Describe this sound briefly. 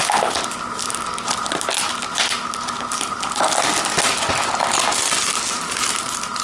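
Plastic film wrapper of an instant-noodle tray being torn open and peeled off by hand: irregular crinkling and crackling, with louder bursts at intervals.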